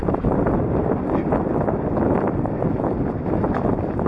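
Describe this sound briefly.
Mountain bike tyres rolling over a loose gravel and rocky dirt trail, a continuous crunching rumble dotted with many small clicks and knocks from stones and the bike rattling over them.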